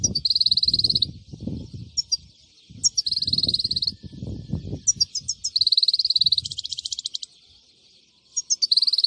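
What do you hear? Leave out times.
European goldfinch singing in a cage.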